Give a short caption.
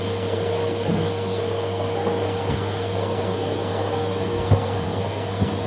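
Numatic Hetty cylinder vacuum cleaner running steadily with a constant hum.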